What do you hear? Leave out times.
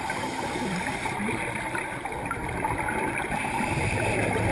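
Scuba regulator breathing heard underwater: a hiss on each inhalation.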